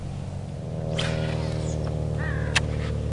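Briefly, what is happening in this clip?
A fishing cast from the bow of a bass boat.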